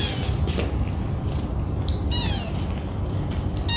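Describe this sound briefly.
Kittens meowing: two short, falling meows.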